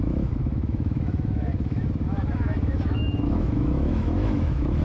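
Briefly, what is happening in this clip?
Dirt bike engine running steadily at low revs, loud and close.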